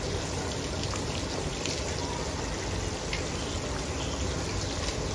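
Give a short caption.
A large aluminium pot of stew boiling: steady bubbling, with a few small pops here and there.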